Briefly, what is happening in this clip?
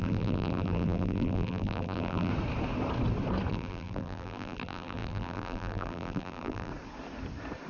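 Mountain bike descending a dry dirt and gravel trail: wind rushing over the microphone and tyres rolling on dirt.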